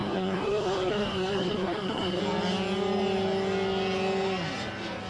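Small model engine of a radio-control powered paraglider running at steady high revs as it is hand-launched and climbs away; its pitch dips and the sound breaks off about four seconds in.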